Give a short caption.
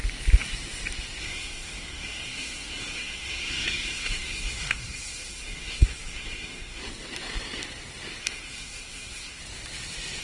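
Snowboard sliding down a snowy slope: the board's edge hisses and scrapes on the snow, swelling and fading with each turn. Wind rumbles on the microphone, and a few sharp knocks come through.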